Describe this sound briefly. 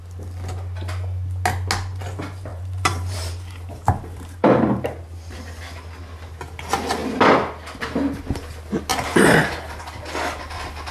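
Spoons clinking and scraping on plates during a meal, with scattered clicks and a few louder knocks, over a low steady hum.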